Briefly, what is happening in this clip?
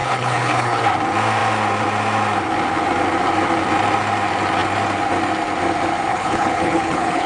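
Tefal Powelix jug blender motor running steadily on its low speed, 1, blending soaked beans, peppers and water into a thick paste.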